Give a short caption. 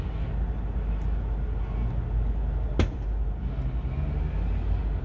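Steady outdoor street noise, a low rumble with hiss, near a road blocked by burning cars.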